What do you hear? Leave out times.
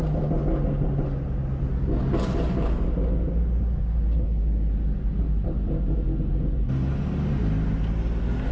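BMW F80 M3 Competition's twin-turbo inline-six, tuned to Bootmod3 Stage 1, pulling several times through the gears. Its exhaust note rises with the revs and drops between pulls.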